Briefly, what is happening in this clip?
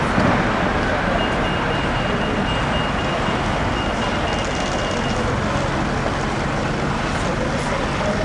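Steady street traffic: cars and vans driving past at low speed.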